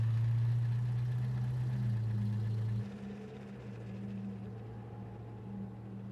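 Convertible car's engine running with a steady low hum as the car pulls away, dropping noticeably in level about two and a half seconds in and carrying on fainter.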